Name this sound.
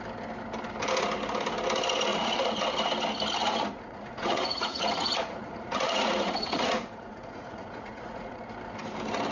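drill press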